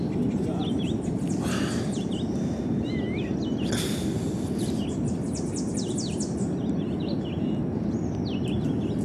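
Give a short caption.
Outdoor riverside ambience: a steady low rushing noise, with birds chirping and giving short trills on and off throughout.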